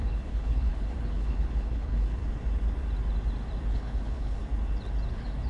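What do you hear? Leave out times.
Tank cars of a Union Pacific freight train rolling past in a steady low rumble, heard from inside a car, with a few faint high clicks now and then.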